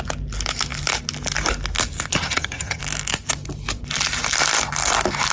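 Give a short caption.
Packaging being torn open and crinkled by hand.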